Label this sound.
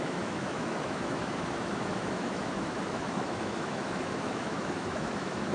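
creek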